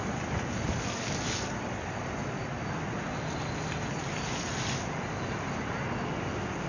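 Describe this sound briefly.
Steady splashing of a plaza floor fountain's many small water jets, mixed with a low city traffic hum and wind on the microphone.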